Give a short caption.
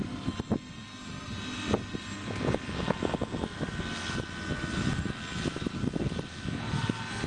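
Radio-controlled model helicopter flying aerobatics overhead.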